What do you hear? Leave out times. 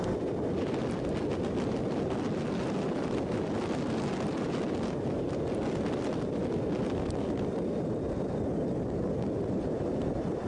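Steady wind roar on the microphone at road speed from a Triumph Sprint ST 1050 motorcycle, with its 1050 cc three-cylinder engine running steadily at a cruise underneath.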